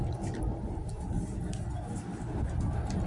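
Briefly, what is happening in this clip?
Outdoor background noise.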